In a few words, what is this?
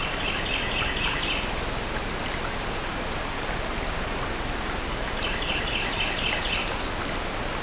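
bird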